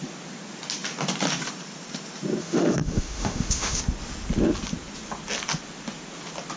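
A kitten scampering and pouncing after a cat teaser on tatami, with soft scuffs and rustles, a sharp knock about two and a half seconds in, then a second or two of dull thuds as it grapples against the cat tower and a cushion.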